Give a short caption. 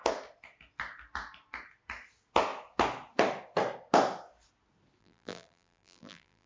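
Percussive back massage.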